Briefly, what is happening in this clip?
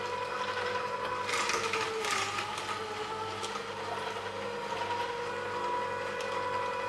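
Vertical slow masticating juicer running steadily, its motor and slow auger humming at a constant pitch as it crushes carrot pieces, with a few sharp cracks along the way.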